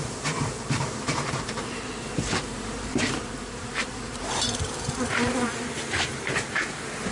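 Honeybees buzzing in numbers around open hives, with short knocks and clicks of hive gear being handled; the loudest knock comes about three seconds in.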